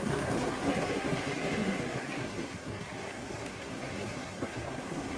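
Steady rushing noise of wind buffeting the microphone over sea waves washing against jetty rocks, heaviest in the low rumble.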